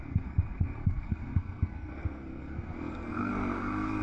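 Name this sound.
dirt bike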